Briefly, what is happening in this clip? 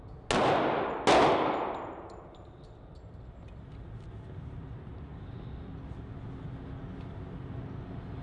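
Semi-automatic pistol firing, each shot ringing with a long echo off the walls of an indoor range.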